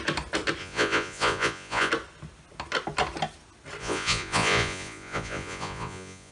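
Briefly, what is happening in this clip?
Irregular clicking, rattling and knocking of the red plastic housing of a Milwaukee M18CV compact hand vacuum as it is handled and screwed back together with a screwdriver.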